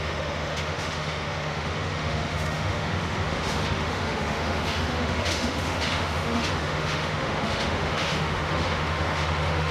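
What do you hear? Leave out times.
Railway turntable turning with a locomotive on its bridge.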